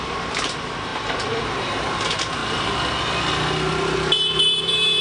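Street traffic with a small engine running, growing louder in the last couple of seconds, with a high steady ringing tone over it near the end.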